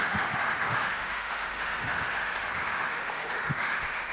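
Audience applauding, slowly fading.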